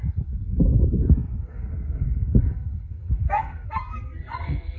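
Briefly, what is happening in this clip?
Dog barking and yipping.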